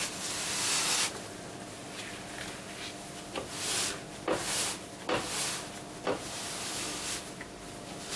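Damp cloth rubbing back and forth over oven door glass, scrubbing off dried, hardened baking soda paste in swishing strokes. Three sharp knocks come about four, five and six seconds in.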